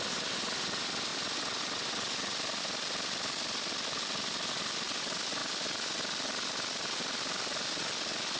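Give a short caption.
Outrigger boat's engine running loudly and steadily while under way, over the rush of water and spray along the hull.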